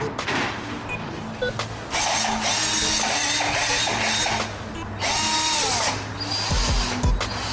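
Cordless drill's motor run twice: a run of about two and a half seconds, then a shorter one of about a second, the whine rising as it spins up and falling as it winds down. A few low knocks follow near the end.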